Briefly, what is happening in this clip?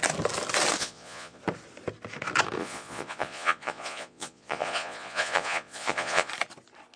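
Foil hockey card pack wrappers being torn open and crinkled, in irregular bursts of tearing and rustling, with cardboard box handling.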